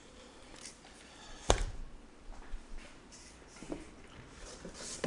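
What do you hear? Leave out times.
Comic books being handled and stacked on a table.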